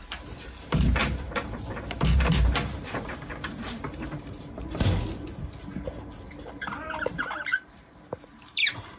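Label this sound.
budgerigar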